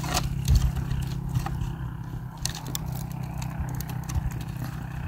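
Dry sticks and twigs clattering and crackling in short, scattered clicks as they are handled on a brush pile, over a steady low hum.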